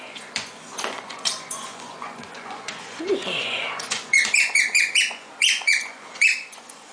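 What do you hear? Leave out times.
A plush dog toy's squeaker squeaking as a Lab/Spaniel mix bites and tugs on it.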